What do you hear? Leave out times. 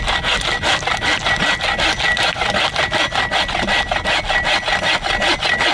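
Metal-framed bow saw cutting through a log, in steady back-and-forth strokes.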